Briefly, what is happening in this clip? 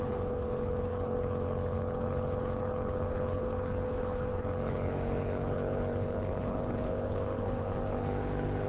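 Yamaha R7's 689 cc parallel-twin engine through a TOCE full-system exhaust, running under way at a fairly steady speed.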